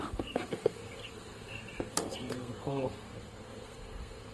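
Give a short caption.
Honey bees buzzing around an opened hive.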